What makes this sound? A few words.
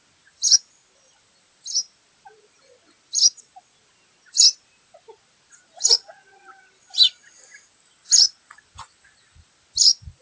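francolin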